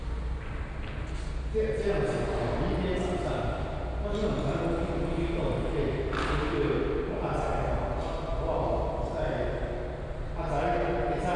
Fongshan, Kaohsiung - Da Dong Art Center
高雄市 (Kaohsiung City), 中華民國